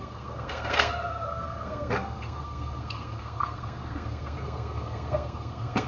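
Boiling water poured from an enamel kettle into a cut-glass tea glass, with a few light clinks and knocks of kettle and glass over a steady low hum.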